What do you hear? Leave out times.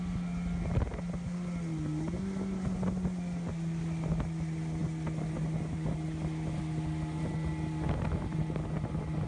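Old Yamaha WaveRunner's two-stroke engine running at cruising speed, its pitch rising and falling a few times as the throttle is eased on and off, over the rush of water and wind on the microphone.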